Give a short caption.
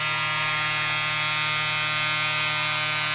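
Arena goal horn sounding one long, steady blast, marking a home-team goal.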